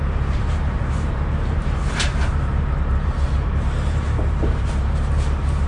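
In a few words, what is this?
chain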